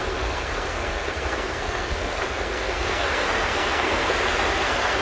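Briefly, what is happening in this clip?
Small waves washing in over a shallow, sandy tidal flat.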